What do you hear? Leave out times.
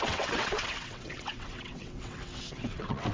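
Water splashing and sloshing beside a kayak as a hooked catfish is brought in, with a few small knocks and clicks.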